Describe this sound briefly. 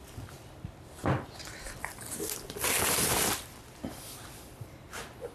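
Packaging handling: a string of short rustles and scrapes as a projector is lifted out of its foam and plastic bag.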